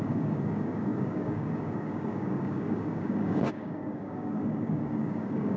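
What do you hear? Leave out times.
Olive mill's large grinding wheels turning, crushing olives into a thick paste: steady machine noise with a constant hum.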